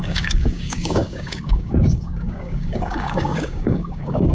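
Water lapping against a fishing boat's hull, with a few dull knocks on the boat, the loudest about two seconds in and another near the end.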